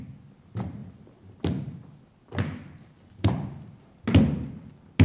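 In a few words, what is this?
thuds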